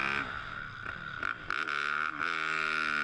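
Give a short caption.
Snow bike's dirt-bike engine heard from the rider's helmet, revving up and falling back again and again as it is ridden hard through the gears, with a steady high whine alongside.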